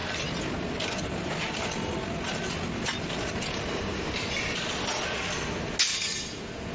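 Metalworking machinery running loudly, a dense continuous clatter of metal parts, with one sharper clank about five and a half seconds in.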